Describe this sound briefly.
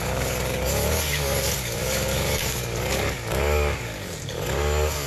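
Backpack brush cutter (grass trimmer) engine running while cutting.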